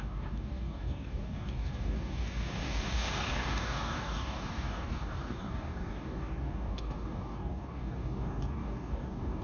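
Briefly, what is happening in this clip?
Steady low rumble of a vehicle on the move.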